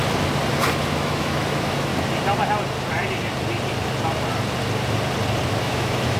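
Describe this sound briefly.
Dodge crew cab truck's carbureted V8 running poorly, with a steady low drone, because of a bad vacuum leak that keeps it from holding an idle on its own.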